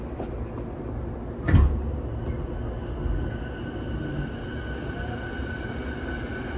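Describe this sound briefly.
Interior of a JR East E233-series electric train.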